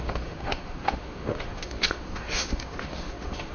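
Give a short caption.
Close-miked biting and chewing of a chocolate-coated, cream-filled cake, a steady run of wet mouth clicks and smacks.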